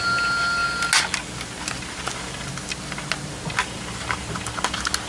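Small tape-drive motor of a Sony Walkman WM-FX50 whining steadily in play mode, cut off about half a second in by one sharp click of the mechanism as it drops out of play. Light plastic clicks and taps follow as the player's case and tape door are handled; the owner suspects a bad drive belt.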